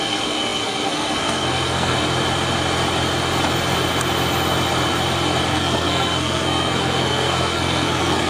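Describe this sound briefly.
Manual engine lathe running a threading pass.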